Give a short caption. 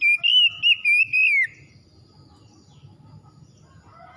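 Oriental magpie-robin (kacer) singing.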